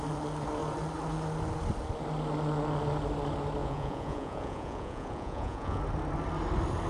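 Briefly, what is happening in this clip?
Riding noise from a bike on an asphalt path: wind on the microphone and tyre noise, with a steady low hum that grows slowly louder.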